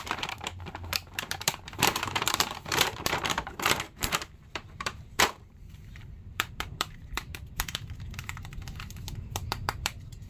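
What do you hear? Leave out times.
Crinkling and crackling of a clear plastic bag and packaging as an action figure is unwrapped, with irregular clicks and rustles of plastic being handled.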